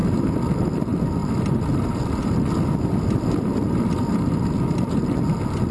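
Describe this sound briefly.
Wind rumbling over a handlebar-mounted GoPro's microphone on a moving bicycle, mixed with tyre and road noise, a steady loud low rush.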